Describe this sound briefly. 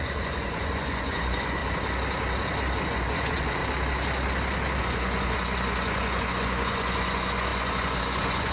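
Diesel engine of a 2002 Mack Quantum truck idling steadily.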